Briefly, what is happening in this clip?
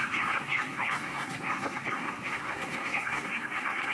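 A large flock of white broiler chickens calling all at once: a dense, unbroken chorus of many overlapping short calls that holds steady throughout.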